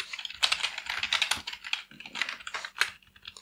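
Typing on a computer keyboard: a quick run of soft keystrokes that thins out near the end.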